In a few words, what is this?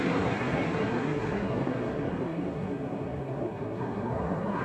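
ocean waves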